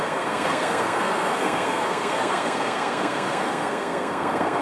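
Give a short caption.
Rough ocean surf roaring as waves break and wash up the beach, heard up close from the water's edge during a strong cold front, with wind buffeting the microphone. The roar rises and eases gently.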